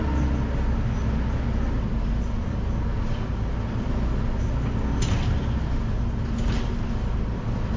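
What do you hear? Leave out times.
City bus engine and drivetrain running steadily, heard from inside the cabin at the back seat, with a constant low drone and hum.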